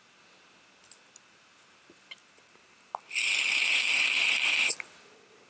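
Mostly near quiet, with a computer mouse click about two and a half seconds in, then a brief even hiss lasting about a second and a half.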